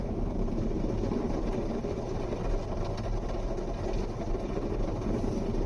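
Automatic car wash heard from inside the car: large rotating brushes scrubbing the car body while water sprays over it, a steady, dense rumbling wash.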